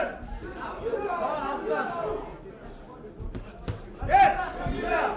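Men's voices calling out in a large hall with some crowd chatter, loudest a little past the middle, and a couple of sharp knocks just before that.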